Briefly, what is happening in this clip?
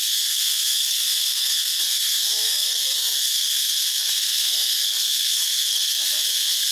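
Steady, even drone of insects, high-pitched and unbroken, with faint wavering sounds underneath.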